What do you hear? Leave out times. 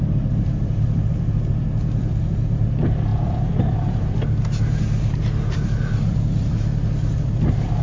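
Steady low hum of a vehicle's engine heard from inside the cabin, with a few faint ticks.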